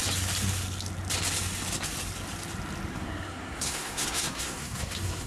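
Water spraying onto a corrugated plastic roof and a mud bottle wall: a hiss of spray that eases off about a second in, followed by scattered sharp taps and drips.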